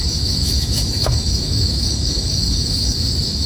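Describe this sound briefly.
Steady high chorus of night insects, with about four sharp wooden knocks from a knife blade cutting a small stick against a wooden block.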